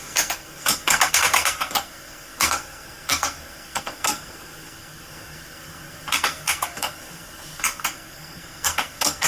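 Typing on a computer keyboard in uneven bursts of keystrokes: a quick flurry at the start, a few single taps, a pause about halfway, then a fast run of keys near the end.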